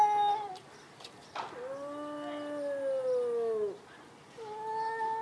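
Two stray cats yowling at each other in a threatening standoff before a fight. Three long drawn-out calls: one that trails off just after the start, a lower one in the middle, and a higher one near the end, each dropping in pitch as it ends.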